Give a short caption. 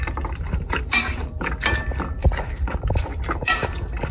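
A utensil scraping and clinking against a bowl as mashed sweet potatoes are stirred together, in irregular strokes with a few brief ringing clinks.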